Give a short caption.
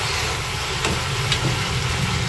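Sukiyaki ingredients sizzling in a hot pan: a steady frying hiss.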